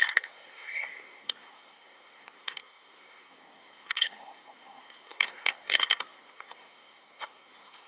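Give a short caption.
Sparse light clicks and taps of close handling noise, some single and some in quick clusters of ticks, with quiet between.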